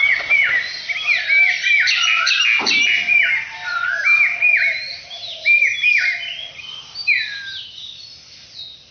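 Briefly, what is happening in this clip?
Birds chirping and calling, with many short hooked notes repeated over and over and a lower run of notes beneath them.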